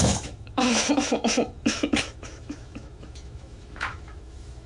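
A person's voice in short bursts: one loud breathy burst right at the start, then a quick run of about eight short pitched huffs over a second and a half. There is a faint short sound near the end.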